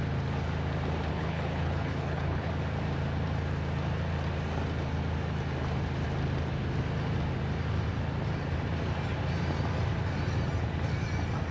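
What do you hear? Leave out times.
ATV engine running steadily under way on a trail, an even low drone with no let-up or sharp events.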